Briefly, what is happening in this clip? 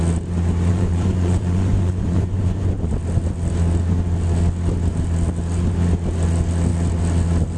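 Tohatsu outboard motor running steadily under way.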